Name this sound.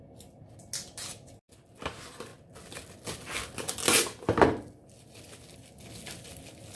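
onion peeling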